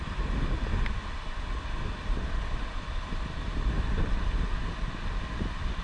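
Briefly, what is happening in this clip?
Strong, gusty wind buffeting the microphone near a large tornado, with crackling.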